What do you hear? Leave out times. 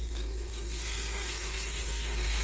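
Hand-held gas cutting torch hissing steadily as it cuts metal at a truck's wheel.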